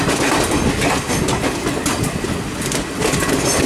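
Indian Railways passenger coach running, heard from aboard beside its side: a steady low rumble with an irregular clatter of wheels over rail joints.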